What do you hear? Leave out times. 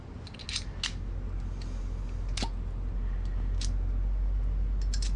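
Scattered light clicks and taps of a hand tool and wiring being handled at an RV absorption fridge's access panel.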